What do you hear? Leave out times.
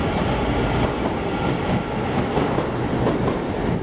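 CSR Zhuzhou electric multiple unit pulling into the station alongside the platform.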